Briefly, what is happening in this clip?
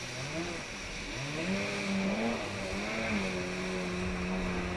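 Kawasaki 550 jet ski's two-stroke engine revving, its pitch climbing and dipping before holding steady, over rushing, splashing water.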